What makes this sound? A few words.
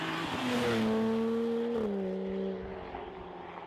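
car exhaust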